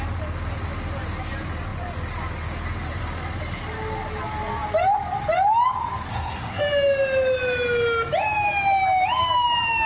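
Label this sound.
fire engine siren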